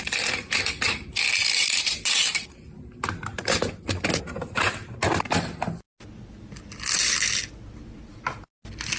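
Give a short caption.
Small plastic charms clattering with many quick clicks as fingers rummage through them in a clear plastic compartment box. After a cut, beads poured from a small paper box into a plastic bead organizer's compartments.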